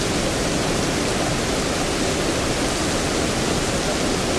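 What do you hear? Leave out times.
Rain falling steadily, an even hiss of many drops.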